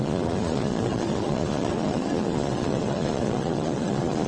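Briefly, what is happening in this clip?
Homemade rail cart powered by a Suzuki 125cc two-stroke engine, running steadily while travelling along the track, mixed with the rumble of its steel train wheels on the rails.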